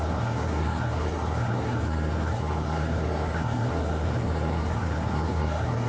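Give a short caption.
Cessna 172E's Continental O-300-D six-cylinder engine and propeller droning steadily from inside the cabin during the climb-out just after takeoff, with no change in pitch.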